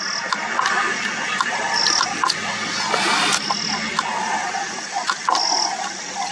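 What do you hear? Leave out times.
Ambient chorus of calling insects and frogs: short high chirps repeating at uneven intervals over lower intermittent croaking notes, broken by a scatter of sharp, loud clicks.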